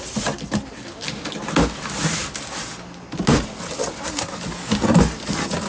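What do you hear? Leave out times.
A folding knife slicing the packing tape along a cardboard box's seam, with scraping and rustling of tape and cardboard. Several sharp knocks and taps.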